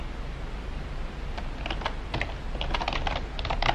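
Typing on a computer keyboard: a single keystroke at the start, then after a pause of about a second and a half, quick runs of keystrokes.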